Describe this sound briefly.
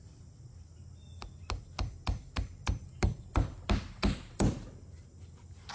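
Hammer hand-driving roofing nails through an asphalt ridge cap shingle over a ridge vent.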